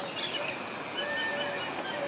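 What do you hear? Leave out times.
Several small birds chirping and trilling, with short high calls scattered throughout.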